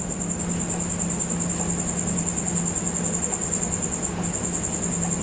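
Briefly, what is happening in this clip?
Steady high-pitched insect trill, typical of a cricket, with a low steady hum beneath it.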